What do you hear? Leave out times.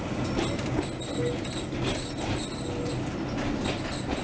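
Tram running on its rails, heard from inside the driver's cab: a steady low rumble of wheels and motors, with scattered clicks and knocks.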